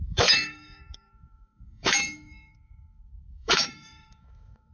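Three shots from a Beretta 1301 Tactical 12-gauge semi-automatic shotgun, about a second and a half apart. Each blast is followed by a brief metallic ring.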